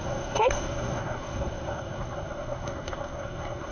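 A pot boiling steadily on the stovetop, with one short rising squeak about half a second in.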